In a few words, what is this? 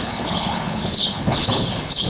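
horse hoofbeats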